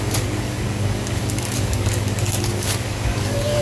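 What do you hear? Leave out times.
Paper sticker sheet handled, with scattered light clicks and rustles over a steady low hum.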